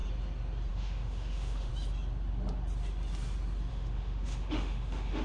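Steady low background hum, with a few faint, brief higher sounds about four and a half seconds in.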